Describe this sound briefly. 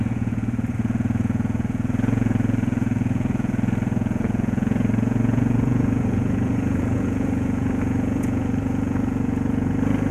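Dirt bike engine running steadily as the bike is ridden along a dirt track.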